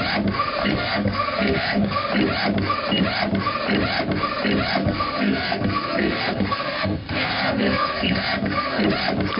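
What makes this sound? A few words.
printing machine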